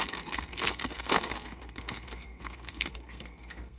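Foil wrapper of a Topps baseball card pack crinkling and tearing as the stack of cards is pulled out, dying down after about two seconds to a few light clicks of the cards being handled.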